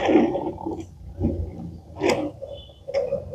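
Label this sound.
toy train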